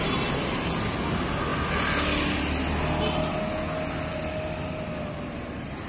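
Road traffic noise along a street: a steady rumble of passing vehicles, with one vehicle passing louder about two seconds in.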